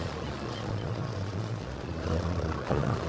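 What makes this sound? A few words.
boat engine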